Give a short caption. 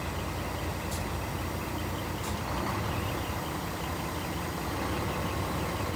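Scania P380 tipper truck's five-cylinder diesel running steadily at idle while driving the hydraulic pump to raise the tipper body, with faint steady tones over the engine.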